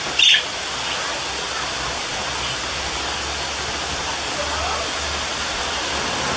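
Steady hiss with one short, sharp burst of noise a little under half a second in.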